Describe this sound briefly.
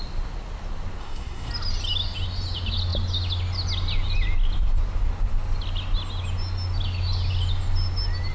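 Outdoor ambience: small birds chirping in short clusters again and again over a steady low rumble of background noise.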